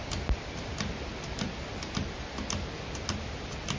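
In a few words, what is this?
laptop keyboard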